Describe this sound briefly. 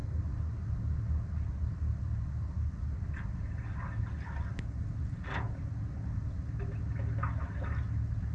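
Wind buffeting the microphone as a steady low rumble.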